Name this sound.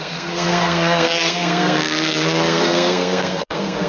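race car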